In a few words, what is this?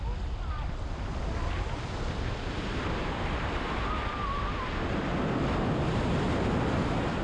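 ocean waves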